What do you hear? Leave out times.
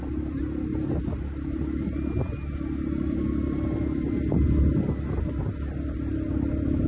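Quad bike engines running as the ATVs drive along a dirt track.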